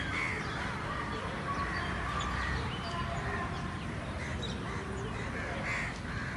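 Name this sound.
crow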